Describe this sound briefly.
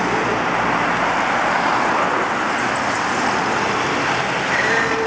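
Vintage cars and modern traffic driving past on a city road: engines running and tyre noise.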